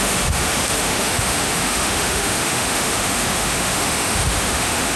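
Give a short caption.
Steady rain falling on a street and on tree leaves, an even hiss.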